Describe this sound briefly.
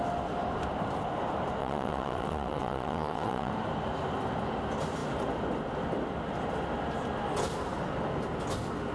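Keikyū 2100 series train accelerating.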